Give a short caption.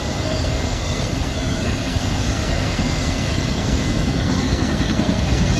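Diesel freight locomotive horn sounds two blasts.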